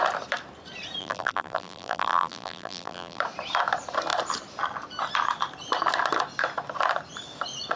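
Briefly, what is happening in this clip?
Puppies nosing and pawing at a red plastic Nina Ottosson level 1 dog treat puzzle on brick paving.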